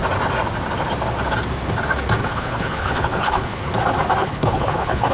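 A stylus writing by hand on a tablet surface: short bursts of scratchy strokes with a few light taps as each word is written.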